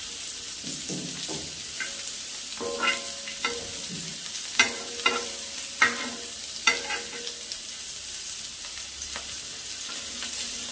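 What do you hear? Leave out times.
Masala-coated sardines sizzling steadily in oil on a flat dosa griddle, with a metal spatula scraping and clicking against the pan as the fish are turned.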